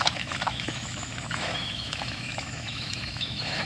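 Wild boar herd feeding: a run of scattered crunches, clicks and snaps from rooting, chewing and trampling.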